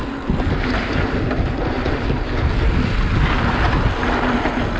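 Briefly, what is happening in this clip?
Wind rushing over the camera microphone on a mountain bike riding fast down a dry dirt trail, with the rumble of the knobby tyres rolling over the dirt. The rush swells and eases with the riding.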